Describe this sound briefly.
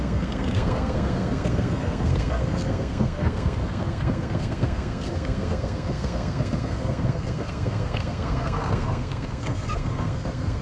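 Caterpillar 335 excavator working steadily, its engine and hydraulics running under load.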